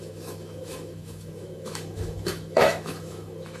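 Small metal hand fork working loose potting soil in a plastic plant pot: faint, scattered soft scratching, with one sharp knock nearly three seconds in.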